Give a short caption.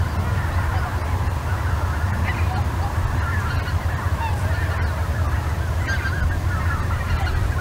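A flock of greater white-fronted geese calling in flight, many calls overlapping without a break, over a steady low rumble.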